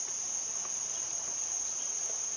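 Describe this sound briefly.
Steady, high-pitched chorus of field insects, continuous and even throughout.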